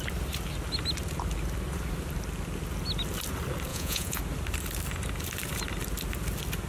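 Bare feet walking on wet, cracked mud: soft irregular clicks and squelches from the steps, over a steady low rumble, with a couple of short high chirps.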